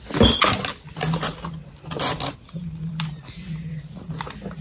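Cardboard pieces and a hot glue gun being handled while gluing: rustling, scraping and light taps, loudest in the first second and again about two seconds in.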